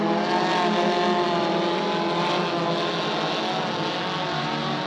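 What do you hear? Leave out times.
A pack of dirt-track race cars running laps, several engines revving and easing off so their notes rise and fall together.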